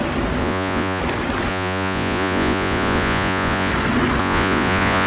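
Freezing rain falling: a steady hiss with a few faint ticks of drops landing, swelling louder near the end.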